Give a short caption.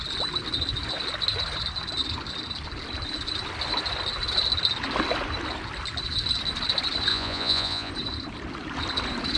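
Small waves lapping and trickling on a rocky lake shore.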